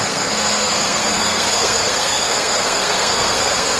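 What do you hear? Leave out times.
Outdoor ambience of steady high insect trilling.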